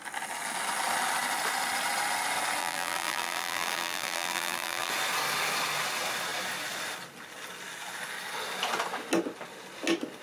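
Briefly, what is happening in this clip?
Model railway diesel locomotive's small electric motor and wheels running on the track.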